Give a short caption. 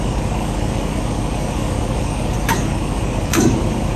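A semi truck's diesel engine idling steadily.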